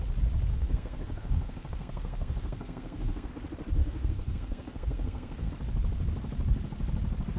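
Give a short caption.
Distant RAF Chinook twin-rotor helicopter in flight: a low, steady rotor beat, with irregular gusts of wind rumbling on the microphone.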